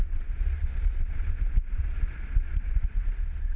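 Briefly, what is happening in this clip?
Heavy wind buffeting on the microphone while moving down a ski slope, over a steady hiss of sliding on snow.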